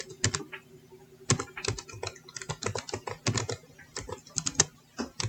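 Typing on a computer keyboard: quick, irregular keystroke clicks in short runs with brief pauses between them.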